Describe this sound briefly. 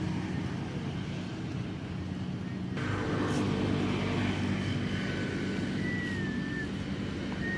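An engine running steadily with a low hum.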